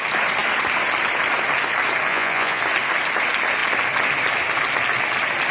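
A large seated audience applauding, dense, steady clapping that cuts in abruptly out of silence.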